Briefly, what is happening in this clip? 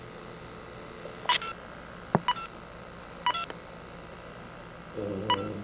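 Telephone keypad touch-tones.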